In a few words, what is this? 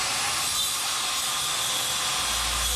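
circular saw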